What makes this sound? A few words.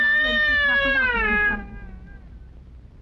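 chanting voice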